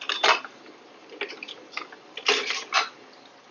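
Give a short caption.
Hands handling plastic aquarium equipment, tubing and cables: scattered small clicks, taps and rustles.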